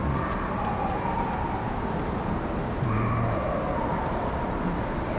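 Steady background noise of a large, busy exhibition hangar, with faint distant voices of other visitors.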